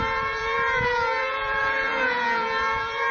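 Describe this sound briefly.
Two F2D combat control-line model aircraft flying together, their small high-revving two-stroke engines making a continuous loud whine. The two pitches rise and fall and cross each other over and over as the models circle the pilots, like a wavering siren.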